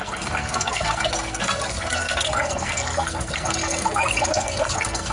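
Washing-machine grey water draining from a PVC pipe elbow into the mesh filter basket of a rain barrel, trickling and splashing steadily.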